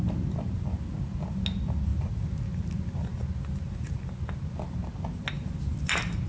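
Angora rabbit nibbling and nosing at a wooden treat puzzle: faint quick clicks over a low hum, with one sharp knock about two-thirds of the way through.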